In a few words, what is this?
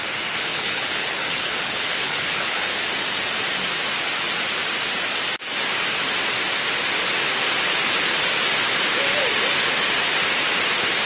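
hiss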